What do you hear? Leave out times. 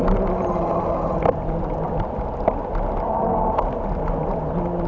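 Steady rushing wind and tyre noise from a bicycle riding over pavement, heard through a bike-mounted camera.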